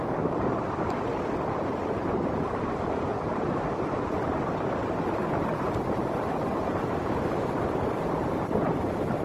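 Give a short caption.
Steady rushing wind on the microphone of a camera mounted on a moving bicycle, with a few faint ticks.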